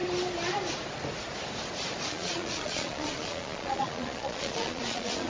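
Stiff brush scrubbing wet cement, scouring off moss, in spells of back-and-forth strokes about four a second with short pauses between.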